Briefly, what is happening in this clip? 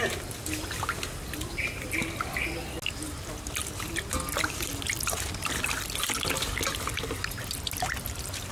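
Hands swishing lemongrass, a root and leaves in a stainless-steel bowl of water: splashing, trickling and dripping, with water running back into the bowl as the bunch is lifted out.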